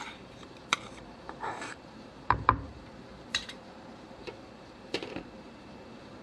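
A metal spoon scraping and clinking against a bowl as ginger-garlic paste is spooned out: a handful of short clicks and scrapes, the loudest a dull knock about two and a half seconds in, then quiet.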